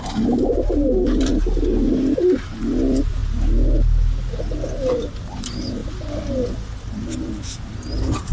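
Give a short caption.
A flock of ornamental domestic pigeons cooing, many low calls overlapping.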